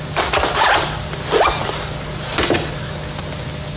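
Objects being handled at a desk: a few short scrapes and rustles, one of them a quick rising sweep like a zip or a sliding part, over a steady low hum.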